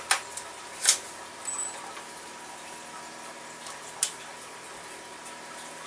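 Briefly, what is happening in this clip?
A few sharp clicks and taps of a metal Torx screwdriver and screws against the Xbox 360's steel bottom plate as the long case screws are backed out.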